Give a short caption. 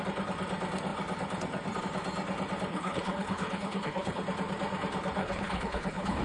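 Mush cutter grain machine running steadily: a continuous motor-driven drone with a strong low hum, unchanging throughout as it processes grain.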